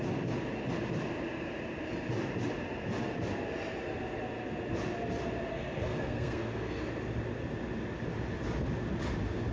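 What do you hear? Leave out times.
Yokohama Municipal Subway Blue Line S-type train with a Mitsubishi IGBT-VVVF inverter pulling into an underground station.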